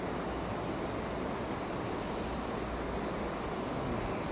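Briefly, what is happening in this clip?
Fast-moving creek water rushing over rocks, a steady, even rush of white water.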